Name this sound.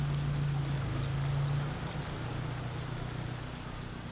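boat engine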